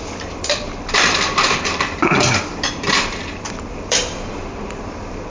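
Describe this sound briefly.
Glasses, bottles and a metal jigger clinking and knocking on the bar as a cocktail is built.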